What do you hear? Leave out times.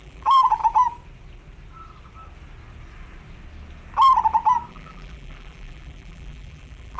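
Zebra dove (perkutut) cooing in its cage.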